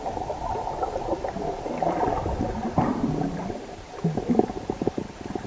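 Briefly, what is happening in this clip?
Underwater sound picked up by a camera in its housing.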